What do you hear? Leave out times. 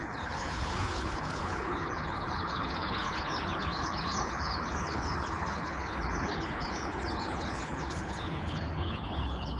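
Small songbirds singing and chirping, many short high calls overlapping, over a steady low outdoor background rumble.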